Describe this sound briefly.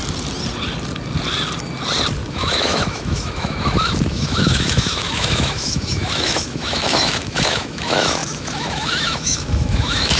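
Vaterra Twin Hammers electric RC crawler driving over a dirt trail: its motor and drivetrain whine in spurts as the throttle comes on and off, with tyres and chassis crackling over soil and dry leaves.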